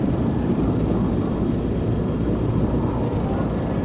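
Steady low rumbling noise on an outdoor microphone, with no clear rhythm or tone.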